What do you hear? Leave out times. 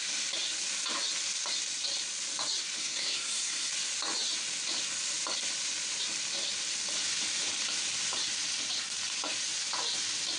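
Chicken, onion and garlic sizzling in hot oil in a steel wok while being sautéed.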